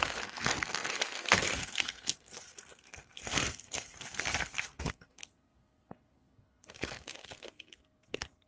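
Plastic packaging bag crinkling and rustling as a plush toy is pulled out of it, in uneven bursts for about five seconds, then once more briefly about seven seconds in.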